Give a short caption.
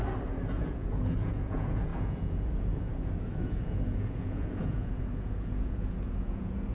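Ngong Ping 360 cable car gondola travelling along its cable: a steady low rumble with a few light clicks and rattles.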